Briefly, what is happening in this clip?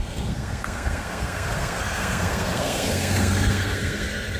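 A small pickup truck passing on the road.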